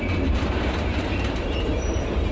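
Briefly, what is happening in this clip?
Covered freight wagons rolling past, a steady low rumble of wheels on rail, with several short high-pitched wheel squeals.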